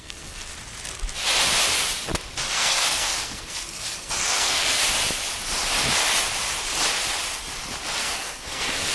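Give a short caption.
Dry, crackly rustling of armfuls of freshly cut rice stalks as they are lifted, carried and set down, swelling and fading in irregular bursts, with wind buffeting the microphone.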